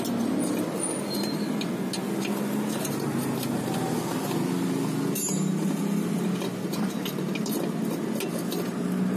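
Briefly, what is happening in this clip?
Vehicle engines running nearby, their pitch rising and falling, under scattered small clicks and rattles as a headlamp bulb, its cardboard box and the headlight's socket and wire clip are handled.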